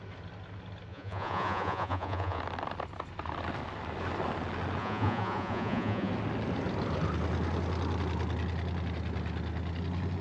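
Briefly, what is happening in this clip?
Older dual-rear-wheel 4x4 pickup truck's engine revving as it spins its rear wheels through deep snow to push out a parking spot, with the hiss of snow spraying from the tyres.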